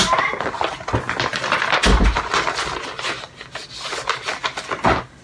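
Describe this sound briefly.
Rustling and clicking of objects being handled and rummaged through on a desk.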